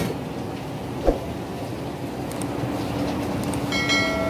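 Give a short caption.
Steady roar of a large commercial gas stove burner with a low hum, under a pan of braise cooking.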